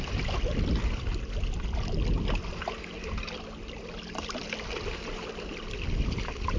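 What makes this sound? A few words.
wind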